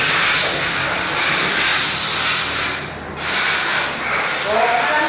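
A loud, steady hiss, broken off for a moment about three seconds in, with a voice over it near the end.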